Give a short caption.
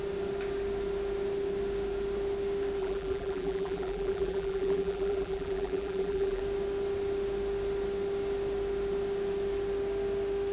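Panel-processing CNC router running: a steady, high whine from its spindle over a loud rushing hiss of air from the machine's extraction.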